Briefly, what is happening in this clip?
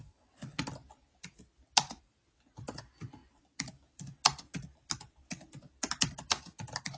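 Computer keyboard being typed on: irregular bursts of key clicks with short pauses between them, as a sentence is entered word by word.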